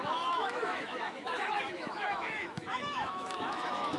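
Several people's voices calling out and chattering across a football pitch during play, with a sharp knock right at the start.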